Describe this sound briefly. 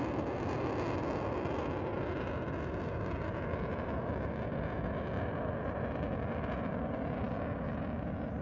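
Fighter jet flying past.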